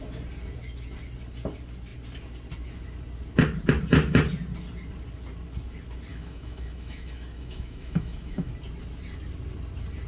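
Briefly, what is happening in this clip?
Wooden spatula stirring ground turkey in a skillet.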